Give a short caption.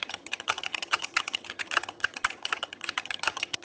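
Typing test on a DrunkDeer A75 keyboard with magnetic linear switches, keystrokes clacking in quick succession.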